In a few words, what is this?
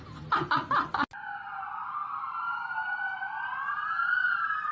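siren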